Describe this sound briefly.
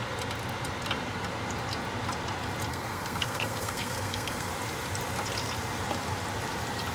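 Breaded shrimp frying in the hot oil of an electric deep fryer: a faint, steady sizzle with scattered small crackles and pops.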